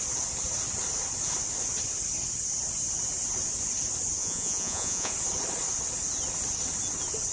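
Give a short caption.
A steady high-pitched drone of insects, with faint bird chirps scattered through it.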